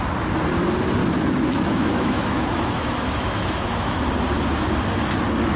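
Steady low background rumble with a few faint clicks.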